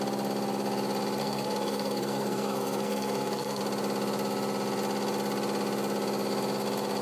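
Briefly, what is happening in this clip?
DC motor running under PWM control through a MOSFET, giving a steady hum made of several tones.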